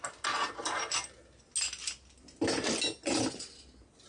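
Steel clanking and scraping as the clamps come off a homemade angle-iron bending brake in a bench vise and the angle iron is handled. It comes as a few short bursts of knocks and rattles with pauses between them.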